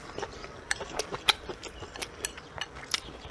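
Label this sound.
rooster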